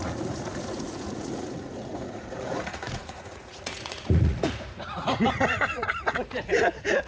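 Skateboard and longboard wheels rolling on wet asphalt, a steady rumble, then a heavy thud about four and a half seconds in, followed by a run of short, loud knocks and cries.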